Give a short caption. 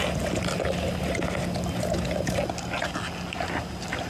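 Dog eating sardines: wet licking and chewing with scattered short clicks.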